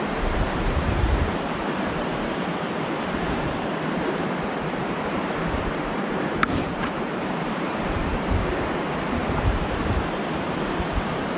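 Steady rushing of creek water, an even hiss with no break. There is a single sharp click about six and a half seconds in.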